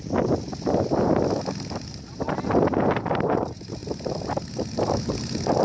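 Dune buggy engine running, its revs surging up and down irregularly.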